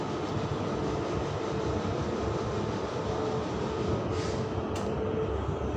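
Train running on the rails: a steady rumble of wheels and carriage noise, with a brief high hiss about four seconds in.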